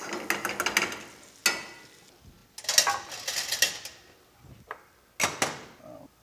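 Metal kitchen utensils and cookware clattering and scraping in quick rattling runs, three short bursts with a sharp knock between the first two.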